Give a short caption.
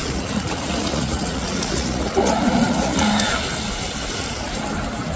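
Jet ski engine running as it crosses choppy waves, heard under a steady rumble of water and wind.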